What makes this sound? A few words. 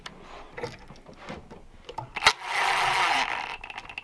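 cordless drill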